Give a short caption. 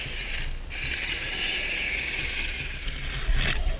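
Scale RC rock crawler's electric motor and geared drivetrain whining steadily as it creeps over rocks.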